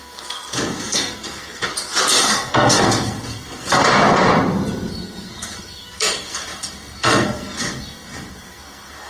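Corrugated steel container sheet being handled and knocked against a steel frame: a series of irregular metallic knocks and clangs, the two loudest about two and a half and three and a half seconds in, each ringing away over a second or so.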